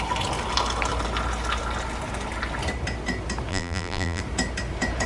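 Water poured from a stainless electric kettle into a mug, then a spoon stirring in the mug and clinking against its side, about five quick clinks a second, each ringing briefly.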